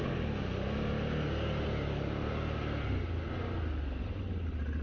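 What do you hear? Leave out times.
Can-Am Renegade XMR 1000's V-twin engine revving under load.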